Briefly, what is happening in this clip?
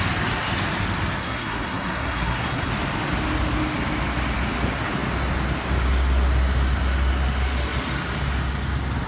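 Road traffic passing on a busy multi-lane road: motorcycles, auto-rickshaws and cars driving by with a steady mix of engine hum and tyre noise.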